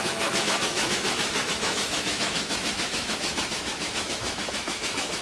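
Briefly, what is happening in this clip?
Steam locomotive's multi-tone chime whistle sounding three long blasts.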